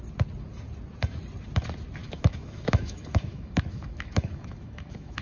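Basketball being dribbled on an outdoor hard court: sharp bounces at about two a second, uneven in spacing and strength.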